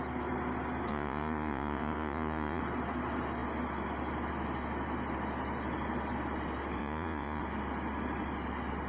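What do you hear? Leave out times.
Diesel engine of a heavy road-building machine running steadily, with a thin, steady high whine over the engine noise.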